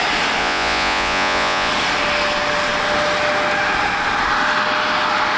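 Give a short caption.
Bombardier CRJ-900LR jet standing on the apron with its turbines running at idle: a steady rushing noise with a faint whine that drifts slowly in pitch.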